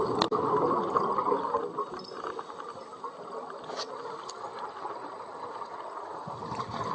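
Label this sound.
scuba bubbles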